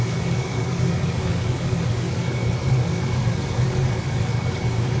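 A steady low hum with a faint, thin high-pitched tone above it, unchanging throughout.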